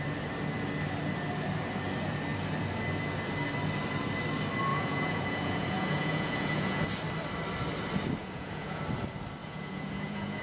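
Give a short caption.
Southern Class 377 Electrostar electric train running past on the rails, a steady mix of wheel and running noise with a low hum and a steady high-pitched whine.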